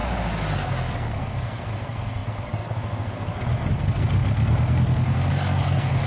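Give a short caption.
Farmall 300 Utility tractor's four-cylinder gasoline engine running steadily at idle.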